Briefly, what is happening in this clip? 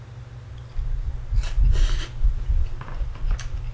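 Instant ramen noodles slurped from a bowl in about six long slurps.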